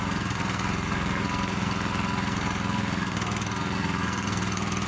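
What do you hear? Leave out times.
Small engine of a towable backhoe running steadily, driving the hydraulics as the bucket digs, with a couple of faint sharp clicks.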